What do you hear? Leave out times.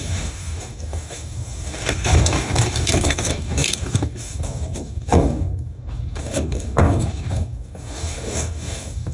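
Irregular knocks, scrapes and crinkling as a flexible foil dryer vent duct and its lint are handled, over a faint steady low hum.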